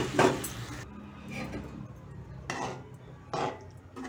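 Metal spatula knocking and scraping against an aluminium kadai while a simmering potato-brinjal curry is stirred. A quick cluster of clinks comes in the first second, then single knocks about a second apart.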